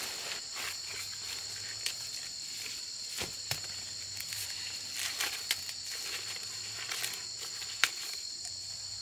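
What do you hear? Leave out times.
Steady high-pitched chirring of insects in the field, with scattered rustling and a few sharp snaps of dry corn stalks and husks as ears of dried corn are picked by hand.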